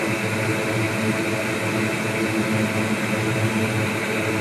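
Steady, even whir of a small fan, with a faint hum underneath.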